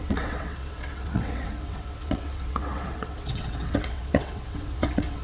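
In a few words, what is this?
computer keyboard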